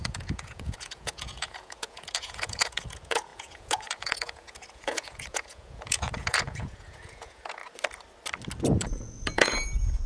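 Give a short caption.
A stainless steel chain plate being pried up out of its deck pocket with a metal bar levered over wooden blocks: a run of sharp metallic clinks, knocks and scrapes.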